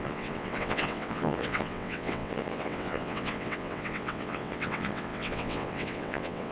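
Close-up eating sounds: a hand kneading rice into mutton curry and bringing it to the mouth, then chewing. The sound is a dense run of small, irregular sticky clicks and crackles.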